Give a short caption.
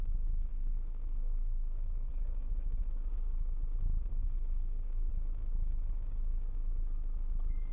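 Steady low rumble of a car engine idling, heard from inside the cabin through a dash cam's microphone.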